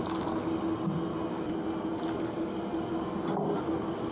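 Ladlefuls of wet pea curry (ghugni) being spooned from a steel ladle into a wooden bowl, with soft liquid squishing and dripping. About three and a half seconds in the ladle gives a sharp knock with a short ring.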